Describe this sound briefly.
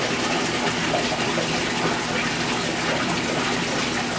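Water running steadily in a goldfish aquarium, a continuous rush of splashing water such as a filter or pump return makes, with a faint steady low hum beneath.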